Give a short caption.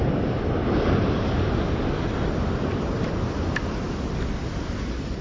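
Sea surf washing against a concrete-block breakwater, with wind rumbling on the microphone.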